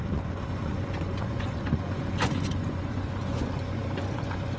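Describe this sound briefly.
Sailing ketch's auxiliary engine running steadily at an even speed, with a few light knocks and clicks over it.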